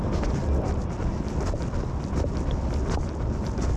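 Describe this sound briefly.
Las Vegas Monorail train running, heard from aboard.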